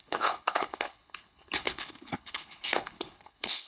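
Plastic diffuser dome of an LED bulb being pushed and worked onto the bulb body by hand: a run of irregular plastic clicks and scrapes, with a longer rasp near the end.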